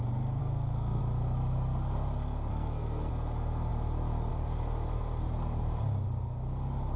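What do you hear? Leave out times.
A Polaris Sportsman 500 ATV's single-cylinder four-stroke engine running as the quad is ridden. The engine speed dips and climbs again several times along the way.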